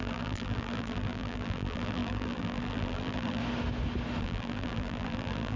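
Vintage Eskimo 20-inch box fan (model 2020) running on high: a steady rush of air from its blades over an even electric motor hum.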